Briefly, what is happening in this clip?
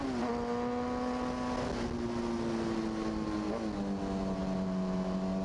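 Kawasaki ZX-6R inline-four engine running under way. Its pitch sags and recovers.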